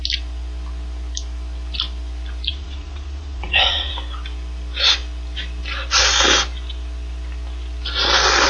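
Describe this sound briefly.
A person quietly slurping instant ramyeon noodles, four or five short slurps, with small clicks between them.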